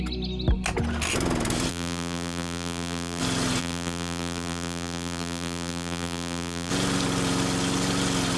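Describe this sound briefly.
Miniature DIY water pump switched on: a few clicks.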